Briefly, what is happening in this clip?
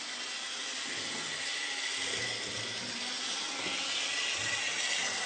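Model trains and a model double-deck tram running on the layout's track.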